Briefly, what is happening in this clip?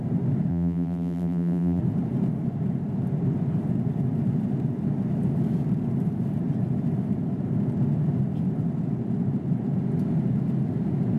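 Steady low rumble of an Airbus A330 airliner cabin in flight: engine and airflow noise heard from a window seat by the wing, unchanging throughout.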